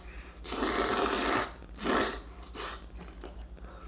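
A person slurping noodles with chopsticks: a long, noisy slurp of about a second, then a shorter one.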